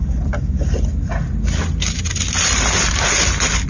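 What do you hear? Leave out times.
Engine oil mixed with flood water draining in a steady stream from the oil pan into a drain pan, a low continuous pour.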